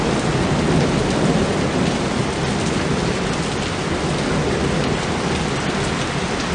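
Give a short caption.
Heavy rain pouring steadily during a thunderstorm.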